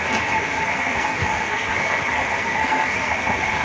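Steady background hiss with a faint, even hum running through it, unchanging throughout.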